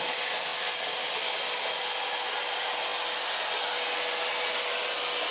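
Stainless-steel drum wet-and-dry vacuum cleaner running with a steady rushing whine, sucking up dry paper scraps and grit from a tiled floor. Small bits clatter through the nozzle and hose.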